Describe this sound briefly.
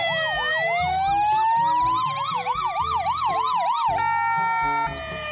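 Ambulance siren.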